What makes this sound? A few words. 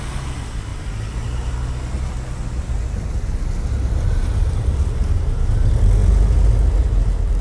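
wind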